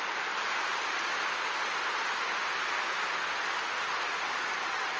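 Large football-stadium crowd applauding, a dense, steady clapping with no voice rising out of it.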